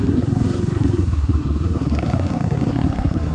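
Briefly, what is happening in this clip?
Honda CRF250F trail bike's single-cylinder four-stroke engine running steadily under way.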